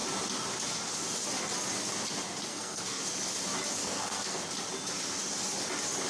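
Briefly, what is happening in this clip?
Automatic rigid box making machine running in production: a steady dense mechanical clatter of many small clicks with a constant hiss.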